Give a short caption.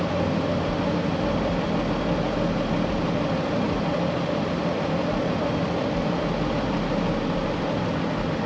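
Dodge Ram ProMaster van engine idling steadily, heard close up at the front of the van, with the A/C switched on but the compressor not engaging.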